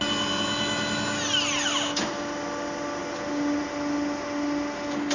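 CNC FE 332 band saw running under power: a steady mechanical hum from its motors, which cuts in suddenly near the start. A falling whine comes about one to one and a half seconds in, and single sharp clicks come about one and a half seconds in and near the end.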